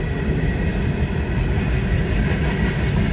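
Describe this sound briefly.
Freight train cars rolling past a road crossing, heard from inside a waiting car.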